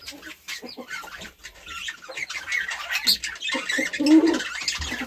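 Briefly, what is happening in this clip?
Budgerigars chattering and warbling, with hens clucking at intervals underneath.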